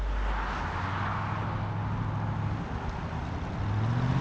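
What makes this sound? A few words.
car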